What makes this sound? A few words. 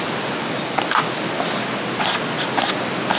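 stylus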